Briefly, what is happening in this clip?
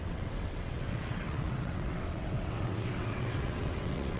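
Steady road traffic passing close by: motorbikes, cars and trucks going past, their engines and tyres rising and fading one after another.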